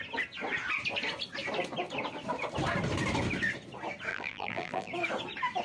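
Chickens clucking with young chicks peeping in quick, high calls, and a brief low rustle of flapping wings about three seconds in.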